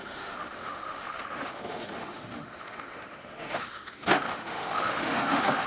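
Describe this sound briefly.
Electric RC short course truck (Team Associated SC10 with a Kyosho Le Mans 240ST brushed motor) running on dirt: the motor, gears and tyres swell and fade in surges with the throttle. Several sharp knocks stand out.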